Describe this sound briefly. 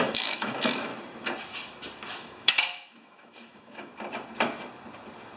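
Ratchet wrench clicking in short spells as a 3/4-inch spark plug socket works the spark plug out of a two-stroke snow thrower engine.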